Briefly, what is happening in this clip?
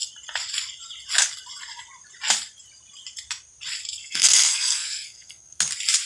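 Dry corn husks and leaves crackling and tearing as ears of dried corn are picked and husked by hand: irregular crunches and rustles.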